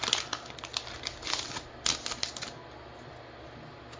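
Foil wrapper of a Pokémon trading-card booster pack crackling and crinkling as it is torn open: a quick run of sharp crinkly clicks that stops about two and a half seconds in.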